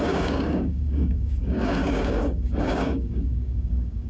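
The aluminium bed of a surface grinder attachment rolling back and forth along its rail on V-groove bearings, in about three strokes that stop about three seconds in. It is being checked for play after a bearing adjustment has removed a dead spot.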